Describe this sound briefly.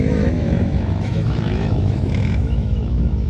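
Kart cross buggy engines, restricted Kawasaki ER-6 650 cc parallel twins, racing on a dirt track, their pitch rising and falling as the drivers accelerate and lift through the corners.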